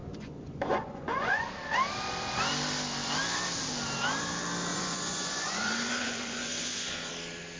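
Electric motor and propeller of a quarter-scale P-40 Warhawk RC model throttled up for takeoff. About half a second in, the motor whine climbs steeply in a few quick steps. It then holds a steady high whine with small pitch shifts, under a loud rushing hiss from the spinning propeller, as the plane rolls and lifts off.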